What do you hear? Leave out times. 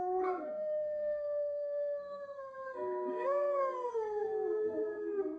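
German shepherd puppy howling along with another German shepherd's howl from a TV: a run of long howls that mostly slide down in pitch, each new one starting high, with the two dogs' howls overlapping.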